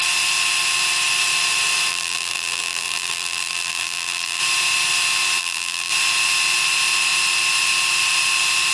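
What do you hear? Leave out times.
Braun electric epilator running on its own, a steady high motor whine with a rattling buzz.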